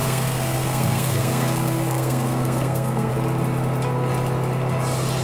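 Steady low electrical hum of an induction cooktop running under a frying pan.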